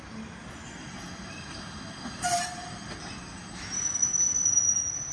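PATH train rolling into the station with a steady rumble of wheels on rails. There is a short loud burst about two and a half seconds in, and a high, steady wheel squeal during the last second and a half.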